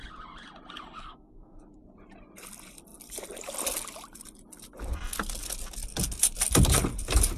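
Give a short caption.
Water splashing and handling noise as a small snook is landed on a kayak.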